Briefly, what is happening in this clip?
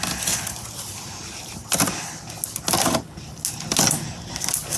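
Glossy pink slime being stretched, squeezed and pressed by hand, giving off irregular sticky clicks, pops and crackles as it pulls apart and its trapped air bubbles burst.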